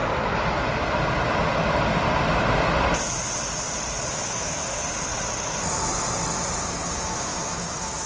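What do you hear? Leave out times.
Steady fan-like noise.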